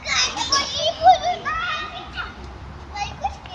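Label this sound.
children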